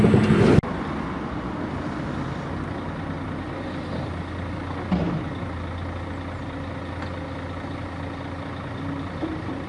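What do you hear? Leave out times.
Diesel engines of a Cat 323D tracked excavator and a tipper truck running steadily while the excavator digs and loads, with a few brief knocks.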